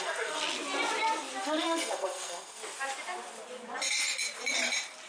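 Background chatter of several people at a shared floor meal, with plates and cutlery clinking and a brief louder clatter about three and a half seconds in.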